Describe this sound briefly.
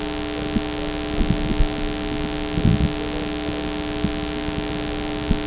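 Steady electrical hum made of several steady tones, with a few soft low thumps scattered through.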